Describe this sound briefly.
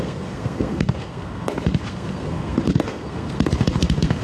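Aerial firework shells bursting overhead.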